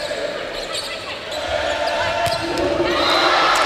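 Indoor volleyball rally in a gym: a few sharp ball hits over a crowd's noise, which swells into cheering in the last second or so as the point is won.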